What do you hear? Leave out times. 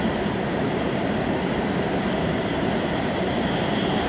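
Steady running noise of a Hokkaido Shinkansen train at speed, heard from inside the carriage.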